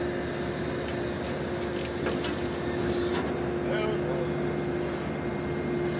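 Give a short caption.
Steady hum of the ship's deck machinery.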